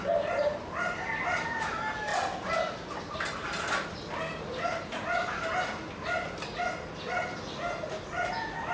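Dishes and utensils clinking as they are washed at a kitchen sink, a few sharp knocks among them, over a steady run of short pitched calls or squeaks, about three a second.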